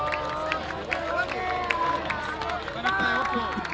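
Stadium crowd in the stands: many voices talking and calling out at once close around, with scattered sharp clicks.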